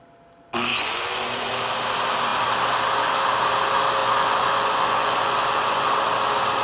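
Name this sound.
domino joiner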